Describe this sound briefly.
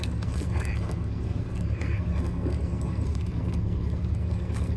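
Low, steady hum of motor-boat engines on the river, the tone shifting a couple of times as the engine note changes.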